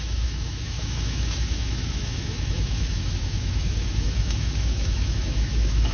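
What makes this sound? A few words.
frying meat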